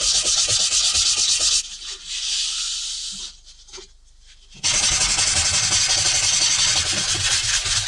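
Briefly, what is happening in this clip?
Fine-grit sandpaper rubbing back and forth on a steel billhook blade in quick hand strokes, working up through 600 to 1500 grit. The sanding comes in several bouts with short pauses between.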